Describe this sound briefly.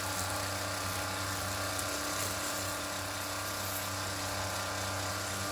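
String trimmer running steadily as it cuts grass.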